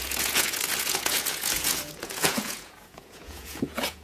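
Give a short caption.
Clear plastic cellophane sleeves crinkling as they are handled, in irregular bursts.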